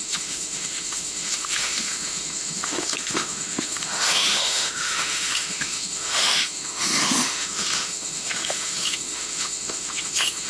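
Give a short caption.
People eating rice and egg curry with their hands from metal pots and bowls: soft clicks and scrapes of fingers and food against the pots, with chewing.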